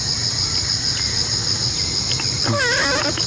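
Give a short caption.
Steady, high-pitched chorus of insects with a fast, even pulse, from the surrounding forest.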